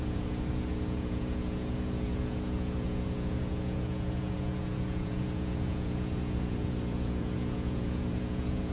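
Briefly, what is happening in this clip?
VHS tape playback noise: a steady hiss with a low, unchanging hum made of several steady tones beneath it.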